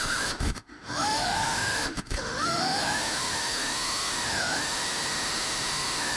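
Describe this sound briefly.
FPV quadcopter's brushless motors and propellers whining loudly, heard close from the onboard camera, with the pitch rising and falling as the throttle changes.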